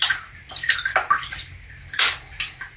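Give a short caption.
Filtered water from a Sawyer Mini water filter falling into a glass of water. A few separate drips come first.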